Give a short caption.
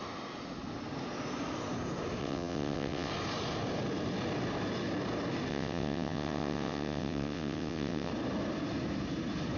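Jet engines of a Boeing 777-200LR.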